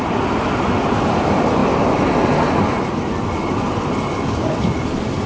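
Steady rushing outdoor ambient noise with no speech, swelling a little in the middle.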